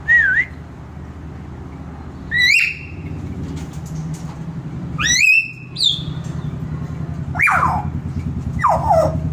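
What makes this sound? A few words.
myna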